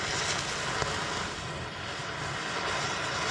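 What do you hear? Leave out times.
Cutting torch blowing steadily as it cuts through the bearing on a Jeep Wrangler axle shaft.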